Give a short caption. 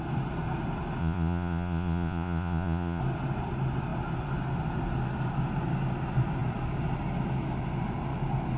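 Steady low drone of a large ferry's machinery and funnel ventilation on the open deck.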